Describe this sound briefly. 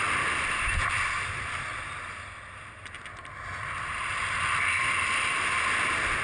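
Wind rushing over the microphone of a paraglider pilot's camera in flight, swelling and easing in slow waves, with a few sharp knocks.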